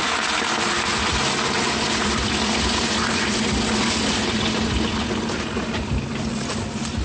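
Hot water poured from a jug into a hot wok over pan-fried fish, splashing and hissing in a burst of steam. The hiss dies down about four and a half seconds in, leaving the water bubbling quietly.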